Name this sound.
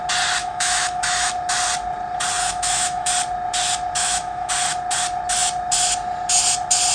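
airbrush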